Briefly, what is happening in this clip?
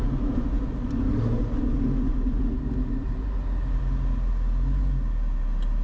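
Straight-piped C6 Corvette's LS2 V8 running steadily at low revs while driving, with a deep, unmuffled exhaust heard from inside the cabin.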